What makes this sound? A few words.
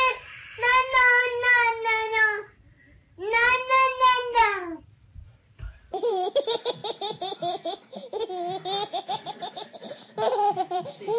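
baby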